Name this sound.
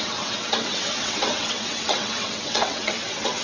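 stir-fry machine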